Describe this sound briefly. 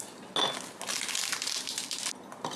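Plastic packaging crinkling in two long handfuls, typical of a bread wrapper being opened and slices of packaged whole wheat toast taken out.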